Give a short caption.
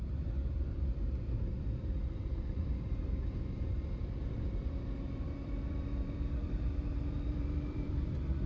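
A 1989 Lamborghini Countach 25th Anniversary's 5.2-litre V12, heard from inside the cabin as the car accelerates.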